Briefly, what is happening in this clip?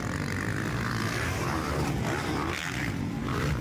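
Several motocross dirt bike engines racing, revving up and down over one another.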